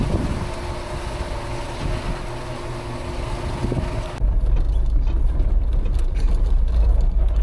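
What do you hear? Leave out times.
Toyota pickup truck driving slowly along a rocky dirt trail: the engine runs steadily while the tyres crunch and crackle over dirt and stones.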